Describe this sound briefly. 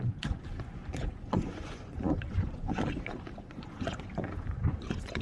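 Water lapping against a plastic sit-on-top fishing kayak's hull, with many small clicks and knocks as fishing tackle is handled on board.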